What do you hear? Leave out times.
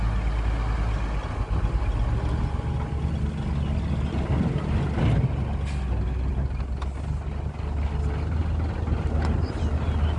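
Heavy diesel machinery working, an excavator and a dump truck, with a steady low engine note.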